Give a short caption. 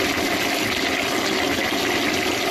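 Water poured into a kazan of carrots frying in hot oil.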